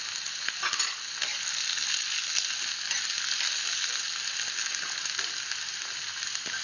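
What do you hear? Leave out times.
Onion, green chilli, capsicum and green peas sizzling in oil in a non-stick wok, stirred with a steel spoon that scrapes the pan and clicks against it a few times.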